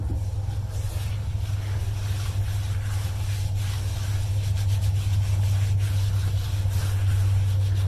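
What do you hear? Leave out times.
Gloved hands rubbing and massaging a lathering soap cap of bleach lightener and shampoo into short wet hair: a soft, continuous scratchy rustle over a steady low hum.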